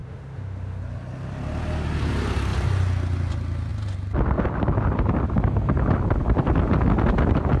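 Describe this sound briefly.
Side-by-side ATV engine running as it is driven over a dirt road, mixed with wind buffeting the microphone and road rumble.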